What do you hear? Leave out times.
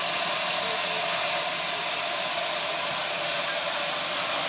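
GWR 2884-class 2-8-0 steam locomotive standing with steam hissing steadily, slowly getting a little louder.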